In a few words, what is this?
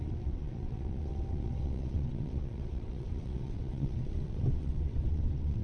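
car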